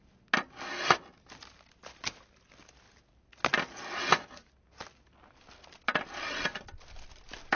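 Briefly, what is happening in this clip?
Experimental noise track made of rough rubbing and scraping sounds.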